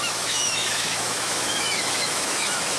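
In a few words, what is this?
gull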